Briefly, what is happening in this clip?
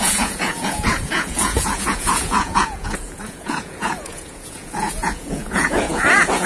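A troop of rhesus macaques calling.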